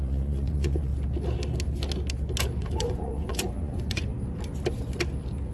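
Socket ratchet clicking in short irregular runs as the final-drive drain bolt is turned back into the scooter's gear case, over a steady low background hum.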